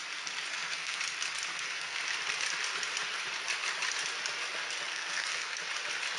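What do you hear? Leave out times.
HO scale model trains running on layout track.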